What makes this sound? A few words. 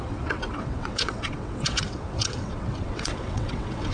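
outboard mount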